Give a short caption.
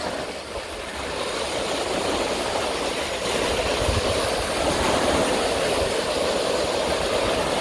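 Ocean waves breaking and washing onto a beach.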